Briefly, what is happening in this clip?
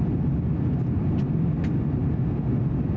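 Steady low drone inside the cabin of an Airbus A350-900 descending on approach: its Rolls-Royce Trent XWB engines and the airflow past the fuselage, heard from a window seat.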